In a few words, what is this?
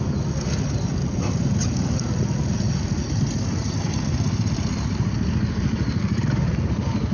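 vehicle engine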